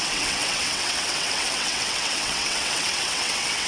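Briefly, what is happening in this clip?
Steady rain falling, an even hiss.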